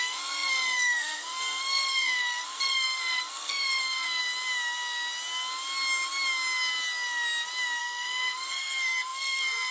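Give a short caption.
Electric plunge router (DongCheng) starting up and running at high speed, its whine dipping and wavering in pitch as the bit cuts into the wooden tabletop.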